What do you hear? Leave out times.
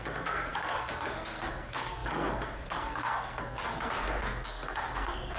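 Table tennis ball clicking back and forth between rubber paddles and the table in a fast, continuous rally.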